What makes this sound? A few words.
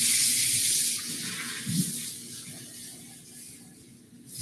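water tap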